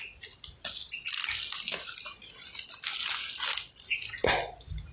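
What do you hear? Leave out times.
Dry twigs and small roots crackling and snapping as a hand pulls at them in a tangle of dry stems, in faint irregular clicks.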